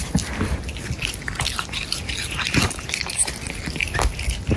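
Cats biting and chewing fresh cat grass close up: a run of irregular, wet crunching bites and tearing of the blades, the loudest bite a little before the middle.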